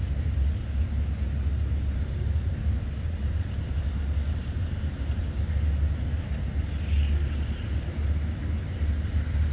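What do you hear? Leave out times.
Toy electric train running steadily on its track, with a continuous low hum from the motor and wheels.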